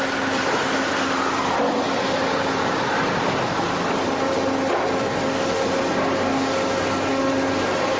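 A log chain conveyor and other wood-mill machinery running: a steady, loud mechanical din with a constant hum.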